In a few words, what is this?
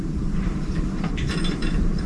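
bike tools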